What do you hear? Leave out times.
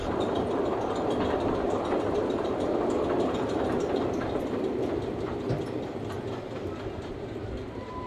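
A Meisho Gold Rush roller coaster train rolling along its steel track, a steady rumble that slowly fades as the train moves away.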